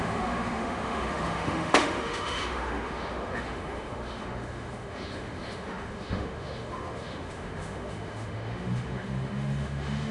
Recording the street ambience at 'A La Tour Eiffel' Café - Zoom H1